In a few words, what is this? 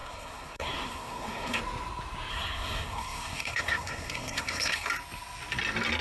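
wood stove door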